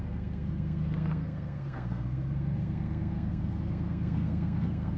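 Jeep Wrangler engine running at low revs under load as it crawls up a rock obstacle, its pitch rising and falling with the throttle.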